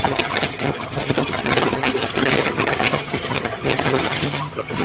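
Cardboard boxes and a foam wrapping sheet being handled, giving scattered rustles and scrapes, while a pigeon coos in the background.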